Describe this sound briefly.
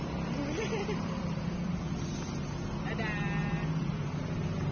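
Road traffic engines (cars, motorcycles and buses) running as they crawl through a bend, making a steady low drone, with faint voices of people nearby.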